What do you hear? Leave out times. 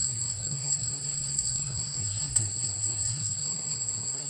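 Steady high-pitched insect chorus: a fast pulsing trill on two pitches, with a low hum underneath.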